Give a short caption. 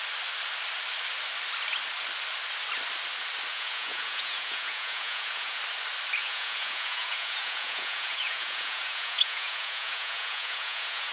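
Steady hiss of rushing water in the gorge, with a scattering of brief sharp high ticks through it.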